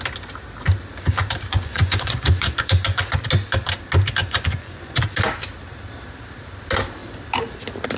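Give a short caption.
Typing on a Logitech keyboard.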